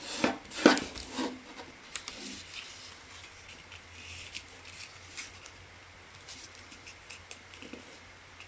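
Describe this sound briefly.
A sheet of printer paper being folded and creased by hand.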